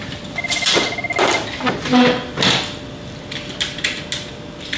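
Several knocks and clunks of objects being handled and set down, like a case or drawer at a desk, with a brief high beep about half a second in.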